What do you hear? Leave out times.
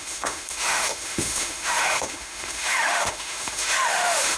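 Handling noises of a fishing magnet's rope being worked and hauled up a concrete well.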